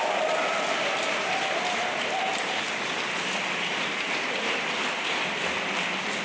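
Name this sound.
applause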